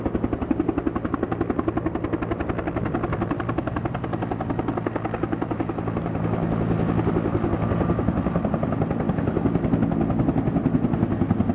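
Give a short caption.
Bell 212 helicopter hovering low, its two-bladed main rotor beating in a fast, steady rhythm over the running of its twin turboshaft engines, with a faint high steady whine.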